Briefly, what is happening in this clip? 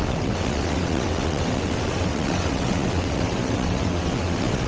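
Waterfall and mountain creek rushing steadily through a narrow rock gorge, a constant even wash of water noise.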